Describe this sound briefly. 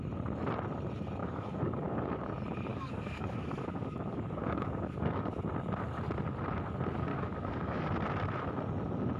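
Ride-along sound from a motorcycle: wind rushing over the microphone mixed with the small motorcycle engine running steadily at road speed, with a thin steady whine running through it.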